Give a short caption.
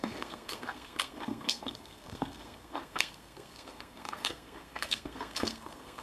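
Close-miked eating sounds from a meal of rice, fried chicken and greens: chewing and biting, with many short, sharp clicks scattered irregularly throughout.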